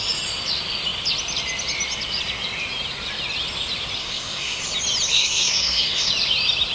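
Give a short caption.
Small songbirds singing.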